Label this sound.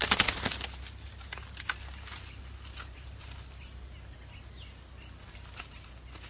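rustling foliage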